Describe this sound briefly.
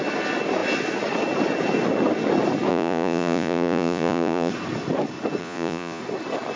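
Turbine aircraft engines spooling up.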